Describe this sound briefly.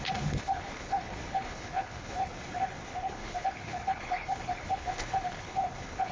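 Coppersmith barbet calling its repeated 'tuk-tuk-tuk'.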